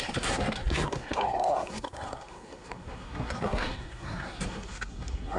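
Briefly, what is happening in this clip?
Mountain bike ridden over rough, rocky ground, heard from a helmet-mounted camera: wind buffeting the microphone and the bike rattling, with a few sharp knocks.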